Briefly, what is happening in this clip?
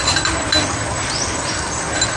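Sparse light clicks and clinks of chopsticks and a metal ladle against a steel soup pot, scattered through the quiet.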